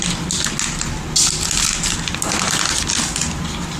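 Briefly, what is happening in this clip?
Crinkling and clicking of a small plastic camera-lens protector film and its backing being handled.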